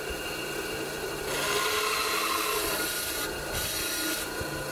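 Mastercraft benchtop bandsaw running with a steady motor hum, its blade cutting through a wooden board. The cut grows louder and hissier about one and a half seconds in and eases off again past four seconds.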